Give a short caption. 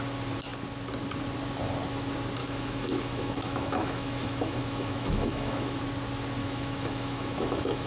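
Sparse, sharp little metallic clicks of steel tweezers against the small steel parts and spring of a camera leaf shutter, as a spring loop is grabbed and turned. Under them runs a steady low hum.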